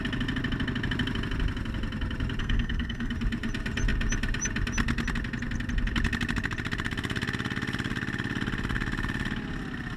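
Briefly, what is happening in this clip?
Kubota walking tractor's single-cylinder diesel engine running under heavy load as it drags a loaded trailer through deep mud, its pitch slowly rising and falling.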